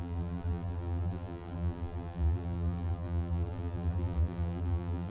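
Steady engine drone and road noise inside the cab of a Freightliner tractor cruising at highway speed. The sound briefly drops out near the end.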